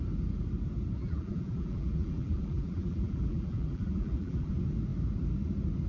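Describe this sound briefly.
Steady low rumble of engine and airflow noise inside the cabin of a Boeing 737-800 with CFM56-7B turbofans, heard by the window over the wing as the airliner descends to land.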